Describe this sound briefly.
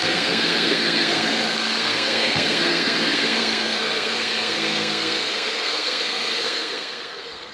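Shark NV801UKT Lift-Away upright vacuum cleaner running steadily while vacuuming carpet, a constant motor whine.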